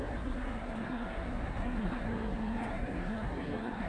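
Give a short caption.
Steady road and engine noise of a moving car, heard from inside the cabin: a continuous low rumble with a faint hum.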